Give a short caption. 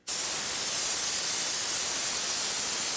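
Hand-held spray gun on an air hose hissing steadily as it sprays upholstery glue.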